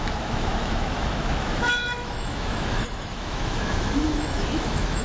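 Road traffic: a Mercedes-Benz Citaro G articulated bus and cars driving past. About one and a half seconds in comes a short vehicle horn toot.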